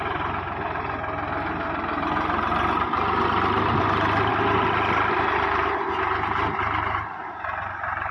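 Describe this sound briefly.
Swaraj 735's three-cylinder diesel engine running steadily under load as the tractor pulls a tine cultivator through tilled soil.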